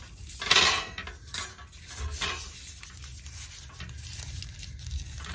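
Thin plastic tablecloth strips crinkling as they are knotted onto a wire star wreath frame, with a few light clinks and taps of the wire frame, over a low steady hum.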